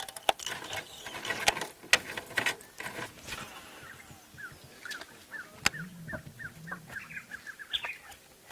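A bird calling a series of short falling notes that come faster and faster, starting about halfway through. Before it, a run of sharp clicks and knocks.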